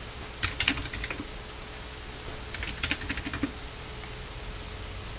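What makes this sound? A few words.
keyboard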